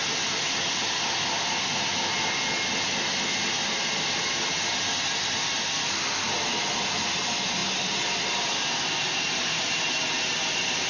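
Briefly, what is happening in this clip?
Large band saw running, with steady loud noise and a faint high whine as it cuts timber.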